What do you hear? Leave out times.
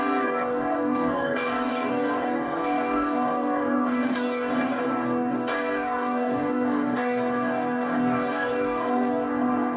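The full peal (plenum) of Prato Cathedral's bells: all the bells swinging and striking together in a continuous, loud clangour of overlapping strokes at several pitches.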